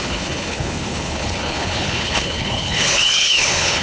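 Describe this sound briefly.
Cordless drill-driver run in short bursts on a screw at a scooter's front wheel.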